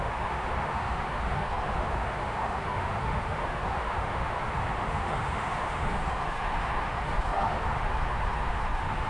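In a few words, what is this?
wind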